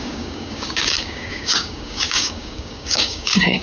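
Tarot cards being handled: a few faint, short slides and taps as the cards are moved in the hand.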